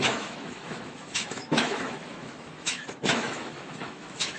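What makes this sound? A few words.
power hammer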